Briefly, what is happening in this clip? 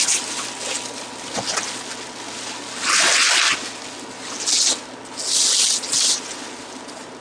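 Plastic bag and bubble wrap rustling and crinkling as they are handled, in short irregular bursts.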